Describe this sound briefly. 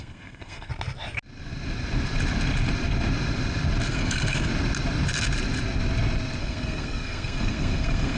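Single-cylinder 650 dual-sport motorcycle riding along a sandy dirt track, its engine running steadily under way with track noise. There are a few sharp clicks or knocks.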